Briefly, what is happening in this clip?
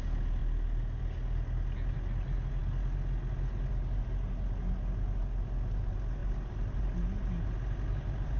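Engine and road noise heard inside the cabin of a moving vehicle: a steady low rumble.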